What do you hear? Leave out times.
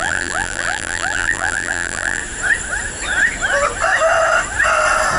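Outdoor chorus of many calling animals.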